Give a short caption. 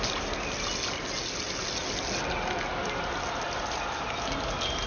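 Liquid gushing and trickling steadily: blood pouring down walls and spreading across a floor.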